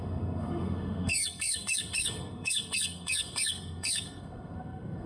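Parrot calling in a quick run of about nine short, loud, high calls, each dropping in pitch. The calls come in two bursts, four and then five, starting about a second in.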